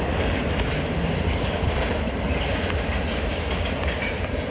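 A receding passenger train, its wheels rumbling steadily over the railway viaduct, the sound slowly fading as it moves away.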